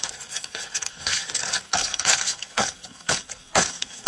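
Hand saw worked against a card: about two seconds of scratchy strokes, then four sharp knocks about half a second apart.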